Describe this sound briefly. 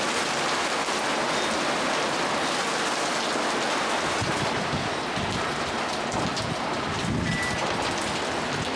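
Heavy rain pouring steadily onto pavement in a thunderstorm.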